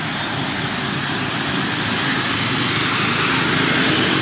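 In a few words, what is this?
ambient noise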